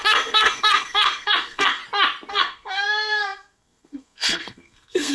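Men laughing hard: rapid bursts about four a second that fade over roughly three seconds, then one long high-pitched wheeze and a few short gasps for breath.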